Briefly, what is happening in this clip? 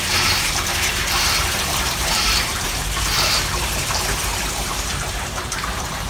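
Hobart LXiH undercounter commercial dishwasher running its cycle: water spraying inside the closed cabinet.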